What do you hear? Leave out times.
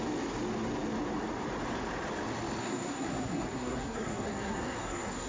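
Class 159 diesel multiple unit running into the platform: a steady, loud noise of its diesel engines and wheels on the rails, with a faint high-pitched squeal through most of it.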